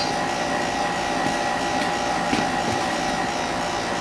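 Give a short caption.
Oil-fired foundry furnace running, its burner blower giving a steady hum with several fixed tones.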